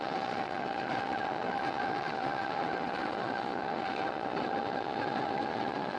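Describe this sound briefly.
Electric bike motor whining under way.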